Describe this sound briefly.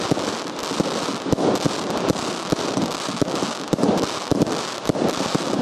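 Stienen Future Aurora consumer firework cake firing a rapid, dense barrage of shots and bursts.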